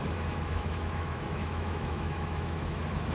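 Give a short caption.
Steady highway road noise heard from inside a car cruising at speed.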